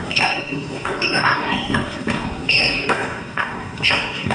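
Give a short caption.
Table tennis ball being hit back and forth in a rally, an irregular series of sharp ticks off bats and table, each with a short ringing ping, echoing in a sports hall.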